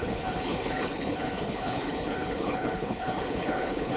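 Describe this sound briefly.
Level-crossing warning bell ringing in steady, even pulses.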